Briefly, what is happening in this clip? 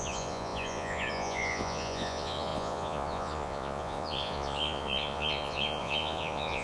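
Small birds singing outdoors: runs of quick, repeated high chirps that come and go in clusters, over a steady background rush.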